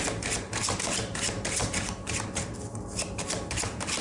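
A tarot deck being shuffled by hand: a rapid, uneven run of card clicks and flicks.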